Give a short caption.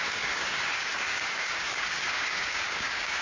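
Audience applauding: steady, dense clapping at an even level.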